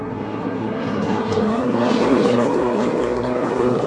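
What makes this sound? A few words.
car engine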